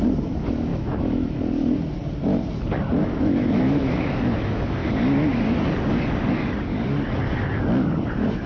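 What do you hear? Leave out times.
Yamaha YZ250F dirt bike's four-stroke single-cylinder engine running hard under way, its pitch rising and falling as the rider opens and closes the throttle.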